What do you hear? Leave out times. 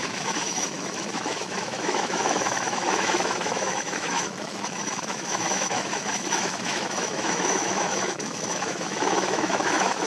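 Erickson S-64 Air-Crane heavy-lift helicopter hovering low over water, its twin turbine engines and rotor running with a steady high whine over a roar that swells at times. It is drawing water up through its dangling snorkel hose to refill its tank.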